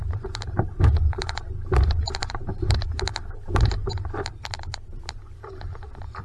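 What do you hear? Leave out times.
Single outrigger canoe (va'a) paddled at a steady stroke rate.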